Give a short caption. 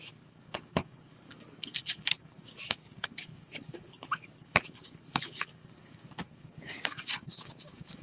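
Baseball cards being handled and slid against one another, making faint scattered rustles and clicks.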